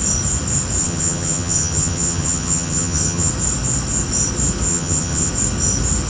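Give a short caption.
Crickets trilling steadily at night in a high, rapidly pulsing chorus.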